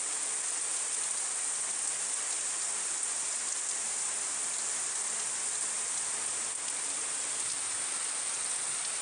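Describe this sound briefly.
Heavy rain pouring steadily, an even dense hiss of rain falling on roofs, trees and ground.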